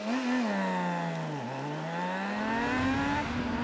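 BMW K1600 GTL's inline six-cylinder engine: its note drops for about a second and a half, then climbs steadily and levels off near the end as the bike pulls away again.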